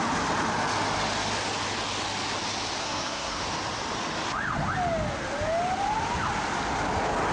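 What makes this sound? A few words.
siren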